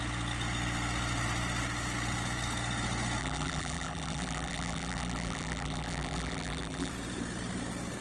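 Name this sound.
diesel locomotive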